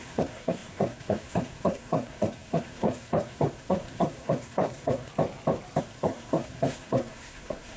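Even, rhythmic knocking of a kitchen utensil, about three or four strokes a second, each with a short ring; it stops a little after six and a half seconds in.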